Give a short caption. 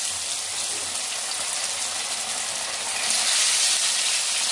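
Batter-coated fish pieces frying in hot cooking oil in a pan, a steady dense sizzle.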